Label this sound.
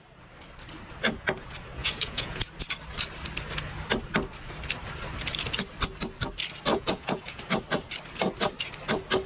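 handling clicks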